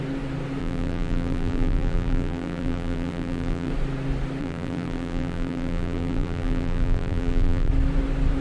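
Walk-in freezer's ceiling-mounted Bohn evaporator unit running, its fans blowing a steady rush of air over a constant low electrical hum.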